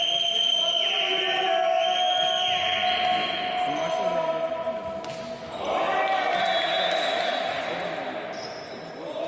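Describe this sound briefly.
Volleyball rally in a large sports hall: a few sharp ball strikes among voices, over long held tones that echo through the hall.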